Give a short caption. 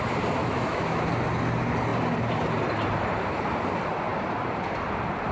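City street traffic noise: motor vehicles passing.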